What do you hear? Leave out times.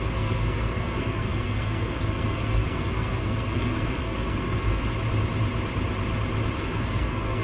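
Autopilot motor drive running steadily at very low speed, about 0.35 km/h, below its catalogue minimum of 0.5 km/h: a constant low hum with a faint, even pulsing.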